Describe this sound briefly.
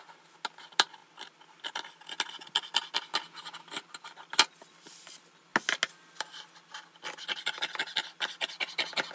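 Fabric shears cutting through a knit T-shirt: a run of crisp blade snips with the fabric rasping between them.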